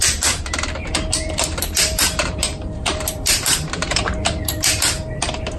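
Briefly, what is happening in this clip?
Ratchet of a torque wrench clicking in short, irregular runs as the injector rocker bolts are worked down one after another.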